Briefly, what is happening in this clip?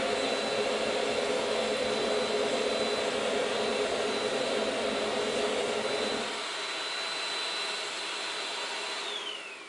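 A forge's electric air blower runs with a steady rush of air and a thin high whine.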